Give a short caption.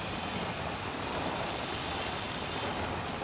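Heavy rain falling steadily on a street, with vehicles passing on the wet road.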